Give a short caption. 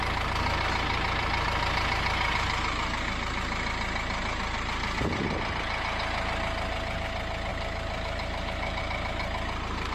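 Compact tractor's diesel engine idling steadily.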